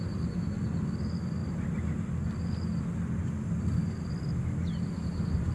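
Insect chirping: short, high, even-pitched trills, about five of them, one every second and a half or so, over a steady low rumble. A brief falling whistle comes about five seconds in.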